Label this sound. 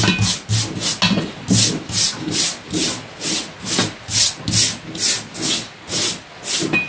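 cylinder head sanding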